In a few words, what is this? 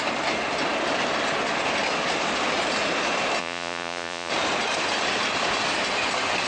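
freight train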